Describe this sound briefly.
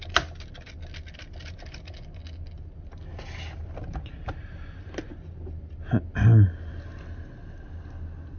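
Scattered light clicks and ticks as a laptop's plastic bottom cover is screwed down and pressed into place. The cover's clips snap in with soft clicks, which is the sign that it is seating properly and not cracking.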